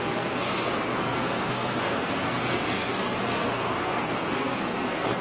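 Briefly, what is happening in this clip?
Steady rushing noise of heavy rain and running floodwater, with wind on the microphone. A low steady hum runs under it for about the first two-thirds.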